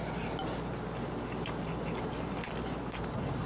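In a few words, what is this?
spoon and bowl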